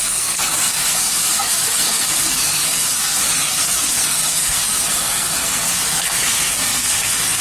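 Chicken livers sizzling gently in oil in a frying pan over low heat, with a light knock about two-thirds of the way through.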